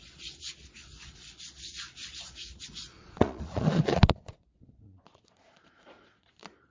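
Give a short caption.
Handling noise.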